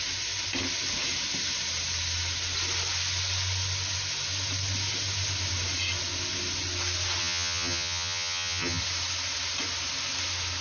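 Grated bottle gourd sizzling as it drops into hot ghee in a large aluminium pot: a steady frying hiss, with a few faint clicks as handfuls land.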